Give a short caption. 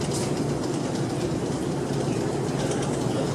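Steady low hum and rumble of a passenger ferry's machinery heard inside its cabin deck, with a few faint ticks over it.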